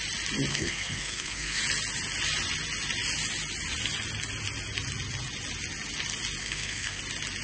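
Tomato rings sizzling as they shallow-fry in oil on a tawa, a steady high hiss.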